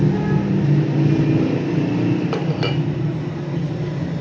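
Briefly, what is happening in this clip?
A few light metal clinks as a motorcycle drum-brake plate is handled against the spoked wheels, over a loud steady low hum.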